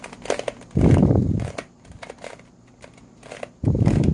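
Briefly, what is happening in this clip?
Plastic pieces of a Wolf Tooth Cube, a skewb-type twisty puzzle, clicking and clacking as it is turned by hand.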